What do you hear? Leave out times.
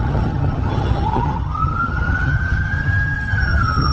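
Steady rumble of city road traffic, with double-decker buses and cars passing close.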